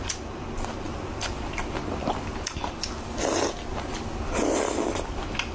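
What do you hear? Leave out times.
Close-miked chewing and mouth sounds of someone eating: a stream of wet clicks and crackles.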